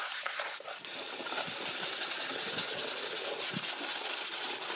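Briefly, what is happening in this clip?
Sponge scrubbing a foamy kitchen sink, a rough rubbing sound.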